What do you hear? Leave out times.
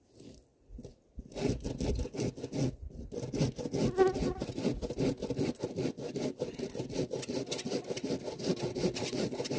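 Silky Gomtaro Japanese pull saw cutting through a dry pine log with rapid, steady strokes.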